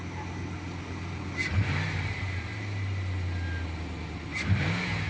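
2004 Chevrolet Silverado's 5.3 L V8 running with a long, steady high-pitched whistle. The throttle is blipped twice, about one and a half and four and a half seconds in, and the whistle carries on through the revs. The owner suspects a vacuum line leak or the intake manifold.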